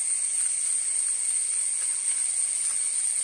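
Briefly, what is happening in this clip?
Steady chorus of forest insects.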